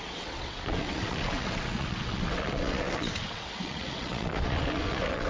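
Wind rushing over a helmet-mounted camera's microphone as a mountain bike rolls down a dirt trail, the tyres running over dirt. A sharp knock from the bike about a second in, with fainter knocks and rattles later.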